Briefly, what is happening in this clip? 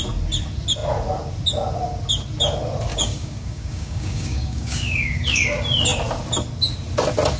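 Female trinca-ferro (green-winged saltator) calling.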